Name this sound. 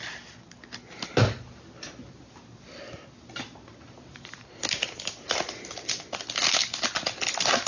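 foil wrapper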